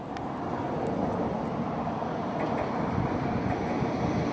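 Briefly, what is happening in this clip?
Electric tram running on its rails past the microphone.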